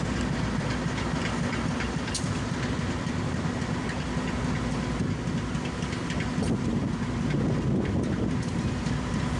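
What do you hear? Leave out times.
Coal train passing at close range, its trailing Union Pacific diesel locomotive running by and pulling away, with a steady rumble and wheels clacking over rail joints.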